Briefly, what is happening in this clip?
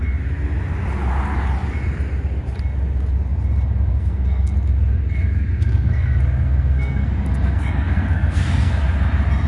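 Norfolk Southern train rolling past: a steady low rumble that slowly grows louder, with a faint high tone coming and going above it.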